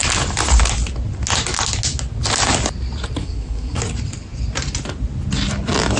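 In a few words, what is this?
plastic packaging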